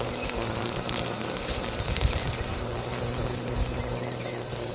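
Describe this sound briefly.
Lawn equipment motor running steadily with a constant buzzing hum.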